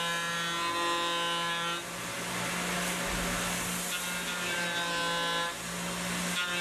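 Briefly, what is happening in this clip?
A Tormach CNC mill's end mill cutting a metal block, a steady whine with a layered pitch over the spindle's hum.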